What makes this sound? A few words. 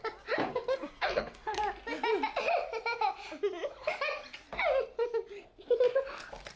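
laughter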